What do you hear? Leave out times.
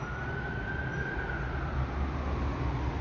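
Emergency-vehicle siren on a slow wail.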